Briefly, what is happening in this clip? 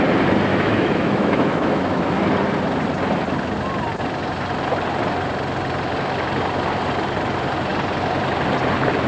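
First-generation Mitsubishi Pajero engine heard from outside the vehicle.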